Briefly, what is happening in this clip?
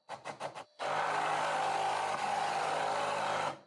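Homemade CNC router axis driven along its ball screw and linear rails by its motor at full speed, a loud steady mechanical hum with a whine. It comes in several runs.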